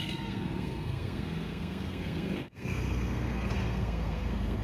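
A level-crossing warning bell strikes once near the start over a low engine rumble. After an abrupt cut, the steady, louder rumble of road traffic follows: cars and motorcycles moving over a crossing.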